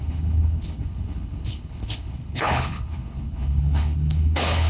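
Chef's knife slicing through a tomato onto a wooden cutting board: a few faint, irregular cuts and taps of the blade on the board, the clearest about two and a half seconds in and several close together near the end.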